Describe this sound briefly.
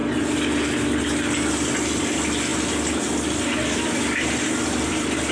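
Tap water running at a kitchen sink while steel vessels and lids are rinsed, with occasional clinks of metal utensils.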